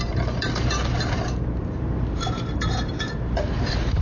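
Wire whisk stirring liquid in a stainless steel saucepan, with faint scattered clinks of metal on metal, a few ringing briefly in the second half.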